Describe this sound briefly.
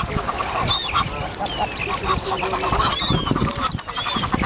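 Geese honking again and again, mixed with the calls of other waterbirds, with higher chirping calls over them.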